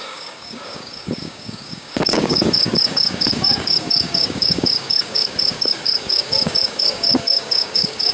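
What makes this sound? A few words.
cricket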